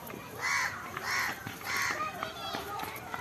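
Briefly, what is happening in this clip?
Rose-ringed (Indian ringneck) parakeet giving a series of short, loud calls, about nine in all at uneven gaps.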